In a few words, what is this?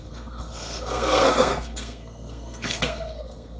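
noodle slurping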